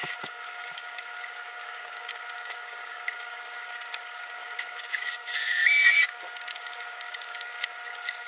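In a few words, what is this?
drill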